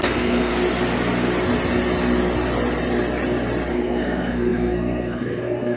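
Steady mechanical hum and hiss with a few level tones, broken by one sharp click about a third of half a second in.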